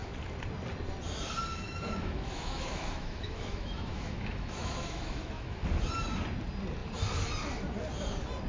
Venice, Province of Venice, Italy - water and boats
docs moving, water and metal noises, boats and people